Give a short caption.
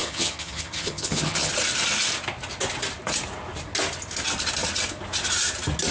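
A cardboard box being pulled out of a wooden crate packed with styrofoam blocks: irregular scraping, rustling and crackling of cardboard and foam, with light knocks against the wood.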